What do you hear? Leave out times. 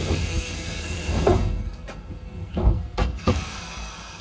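Randen tram at a station stop.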